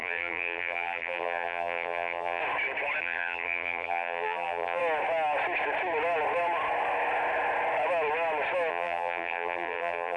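President Bill CB radio receiving chatter on channel 6 through its small built-in speaker: distant stations' voices, thin, warbling and hard to make out, with a steady low tone under them.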